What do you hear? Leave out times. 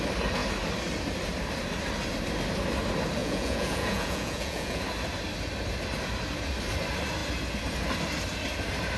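Freight train cars rolling past at speed: a steady, loud rumble of steel wheels on rail, with clickety-clack as the wheels pass over the rail joints.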